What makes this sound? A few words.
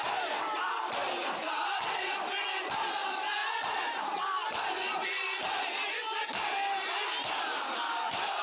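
chest beating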